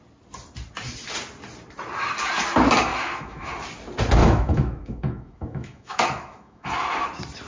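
Door of an LG Styler clothing-care cabinet being swung shut, closing with one sharp thump about halfway through. Handling noise comes before it and a few lighter knocks after.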